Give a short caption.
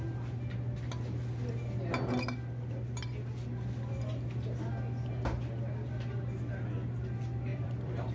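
Metal fork and spoon clinking and scraping against a ceramic plate during a meal, in many short sharp clicks.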